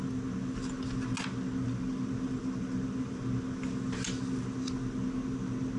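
A few light clicks as an RTX 3070 Ti Founders Edition circuit board is wiggled against its cooler, still held by thermal paste and pads. The clearest clicks come about one and four seconds in, over a steady low hum.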